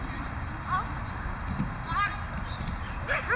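Short, sharp calls from an agility dog barking and its handler calling commands during a run: one about half a second in, a longer one near the middle and a quick run of four near the end, over a steady low rumble.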